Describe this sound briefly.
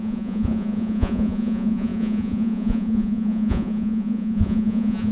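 Hydraulic waste compactor working on mixed waste: a steady hum from its hydraulic power unit, with scattered cracks and snaps as plastic and cardboard are pushed and crushed.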